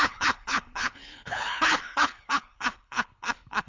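A person laughing hard in quick, even bursts of about four a second, with a longer wavering laugh in the middle.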